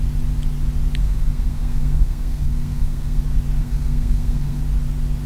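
A steady low hum with a rumble beneath it, even and unchanging, with a single faint tick about half a second in.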